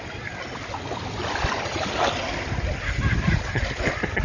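Small waves lapping at the shore of a calm bay, with wind rumbling on the microphone. Several sharp clicks and splashes come near the end.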